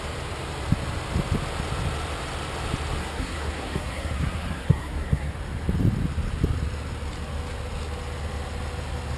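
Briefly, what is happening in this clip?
A steady low vehicle hum outdoors, with scattered low thumps of wind or handling on the microphone.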